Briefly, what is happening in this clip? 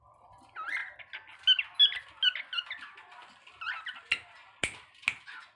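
Young grey cockatiel, about three months old, chattering in a fast run of short chirps and whistled notes: an early attempt at learning to whistle.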